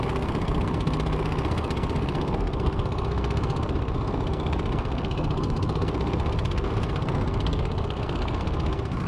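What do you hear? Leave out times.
Fishing boat's diesel engine running steadily under way while trolling.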